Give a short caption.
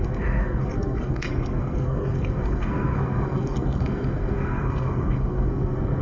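A cat eating, chewing food picked off the ground with small scattered crunches, over a steady low hum.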